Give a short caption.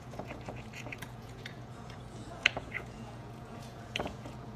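Steel knife and fork scraping and clinking against a ceramic dinner plate while cutting meat, with scattered sharp clinks.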